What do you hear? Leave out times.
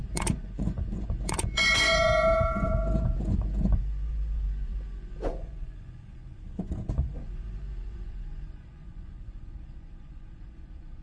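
Several knocks and clicks.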